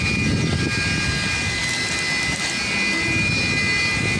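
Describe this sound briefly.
Steady machine drone with a thin high whine, under an uneven low rumble on the microphone.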